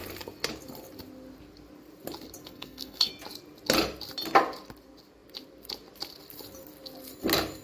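Pounded jaggery scraped off a ceramic plate into a stainless-steel pot: the plate clinks and knocks against the pot rim as the lumps drop in, with a few louder knocks about four seconds in and again near the end.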